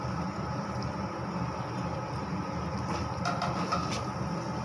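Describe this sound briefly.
Steel spatula stirring and scraping through chunks of fried potato and masala in a kadai, with a few knocks against the pan.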